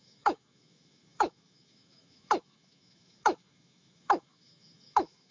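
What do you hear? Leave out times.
Watercock calls.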